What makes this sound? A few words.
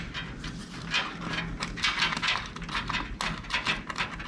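cooler mounting hardware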